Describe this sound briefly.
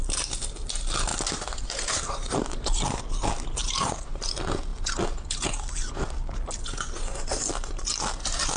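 Thin shards of balloon ice being bitten and chewed: a dense, uneven run of sharp crunches and crackles.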